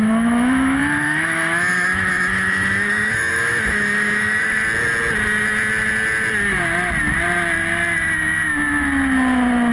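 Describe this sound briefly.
Racing superbike engine heard from on board at full race pace. The revs climb in steps as it shifts up through the gears.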